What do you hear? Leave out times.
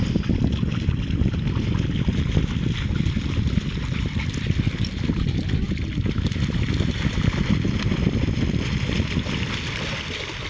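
White Shepherd dogs splashing and tussling in shallow lake water.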